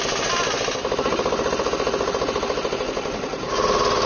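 A small engine running with a fast, even knocking beat. Near the end the sound shifts and a steady higher hum joins it.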